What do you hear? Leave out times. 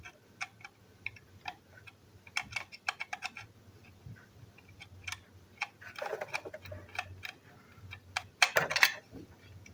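Small plastic clicks, taps and scrapes from handling a toy locomotive's plastic body shell and chassis, with a few louder clatters scattered through.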